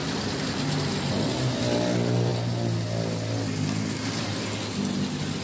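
Single-tub top-loading washing machine running a wash cycle with carpet in soapy water: a steady motor hum under water churning, the hum swelling and easing off again in the middle as the tub turns.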